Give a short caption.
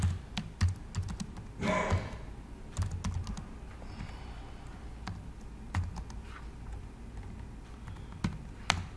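Typing on a computer keyboard.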